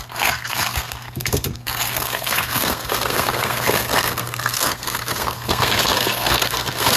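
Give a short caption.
Plastic bubble mailer being torn open and crumpled by hand: irregular crinkling and crackling with tearing.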